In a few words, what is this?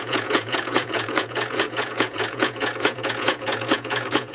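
solenoid engine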